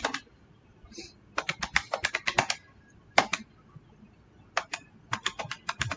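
Calculator keys being pressed in quick runs of clicks with pauses between, as a division is keyed in.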